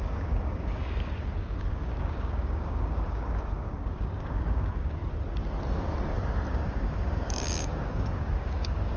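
Wind buffeting an open-air action-camera microphone, a steady low rumble, with a brief high rasp about seven seconds in.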